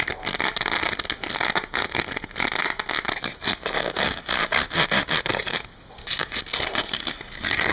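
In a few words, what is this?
fingernail scratching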